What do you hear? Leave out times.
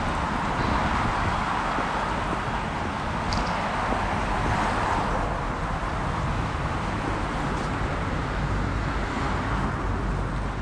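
Steady city street ambience: road traffic noise with a constant low rumble.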